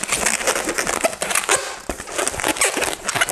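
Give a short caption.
Latex modelling balloons being handled and twisted, their rubbing skins making a dense, crinkling noise broken by a few short pauses.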